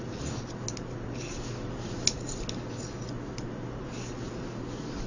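Knitting needles clicking and scraping against each other as stitches are knitted, with the yarn rubbing along them: faint, irregular ticks, one sharper click a little over two seconds in.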